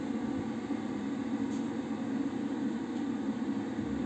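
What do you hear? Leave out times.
Bathroom extractor fan running with a steady, even noise.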